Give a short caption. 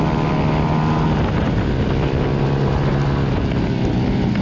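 Several small pit bike engines racing together, their pitches overlapping and rising and falling as the riders rev up, shift and back off.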